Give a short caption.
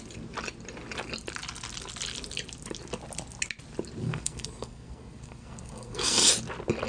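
Close-miked eating sounds: wet chewing and lip smacking of saucy instant black bean noodles and Spam, with a few louder noodle slurps.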